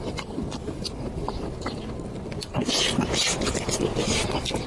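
A person eating grilled fish by hand: chewing with soft mouth clicks and lip smacks, and a run of louder smacking and sucking noises about three seconds in.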